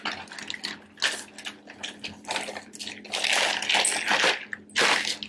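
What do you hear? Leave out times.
Plastic packaging bag rustling and crinkling in irregular bursts as a handbag is handled and slid back into it.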